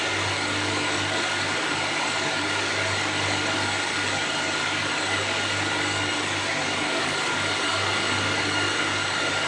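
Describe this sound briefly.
Cooling fans of rack-mounted servers running with a steady whir and a constant high tone.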